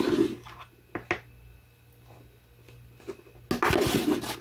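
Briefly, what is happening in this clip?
A plastic half-cup measure scooping flour from a plastic canister and tipping it into a stainless steel mixing bowl.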